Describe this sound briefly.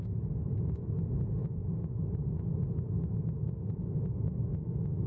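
Steady low roar inside the cabin of a Boeing 737-900ER on descent, from its CFM56-7B engines and the airflow past the fuselage and extended flaps.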